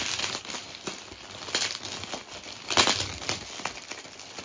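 Plastic packaging bag crinkling and rustling in irregular bursts as it is handled, with the loudest crinkle about three seconds in.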